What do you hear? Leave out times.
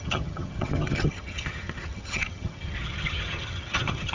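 Aerial tram cabin and its fittings.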